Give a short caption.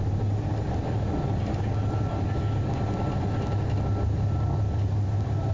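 Tram running along the track, heard from inside the car: a steady low rumble of wheels on rails and running gear.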